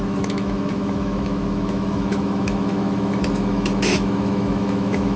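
Steady mechanical hum from a running machine, with scattered light ticks and an occasional sharper click.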